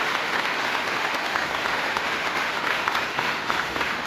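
Audience applauding, a dense steady clapping that follows the close of a speech.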